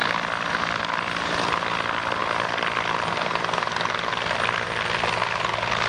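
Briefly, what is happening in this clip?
Jet aircraft and heavy military truck sounds cut together. Jet engines pass overhead, and a Tatra truck's diesel engine runs with its pitch stepping up and down.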